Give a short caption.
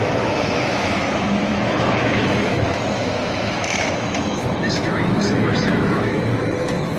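Calgary Transit CTrain light-rail cars running by the platform: a steady rumble of wheels on rail with electric motor hum that swells and fades.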